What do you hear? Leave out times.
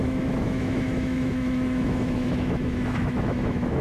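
Motorcycle engine running steadily at highway cruising speed, its tone slowly sinking a little as the revs ease off, under heavy wind rush on the microphone.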